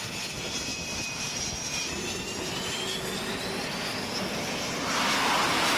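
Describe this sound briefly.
F/A-18 Hornet jet engines running on a carrier flight deck: a steady jet noise with a high whine that slides up and down in pitch, changing abruptly a few times.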